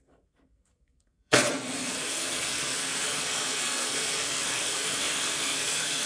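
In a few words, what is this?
table saw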